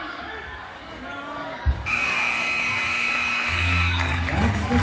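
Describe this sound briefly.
A basketball bouncing on a hardwood gym floor during play, with spectators talking and calling out in a large echoing gym.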